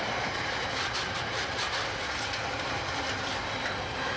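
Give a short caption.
Gypsum wagons of a freight train rolling past close by: a steady rumble and rattle with wheels clicking on the rails.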